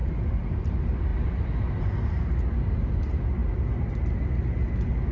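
Steady low rumble of a Joetsu Shinkansen bullet train running at speed, heard from inside the passenger cabin.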